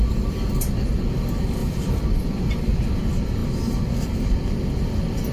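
Steady low rumble of jet airliner noise, with faint scattered clicks over it.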